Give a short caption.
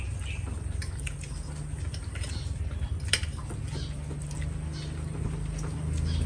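Several people eating pancit canton noodles: forks clicking and scraping on a plate, with small chewing and slurping noises and a couple of sharper clicks, over a steady low hum.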